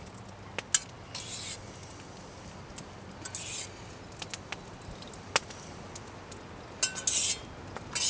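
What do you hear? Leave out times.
Metal fork clinking and scraping against the inside of a metal camping mug while boiled nettles are fished out. There are a few sharp clinks.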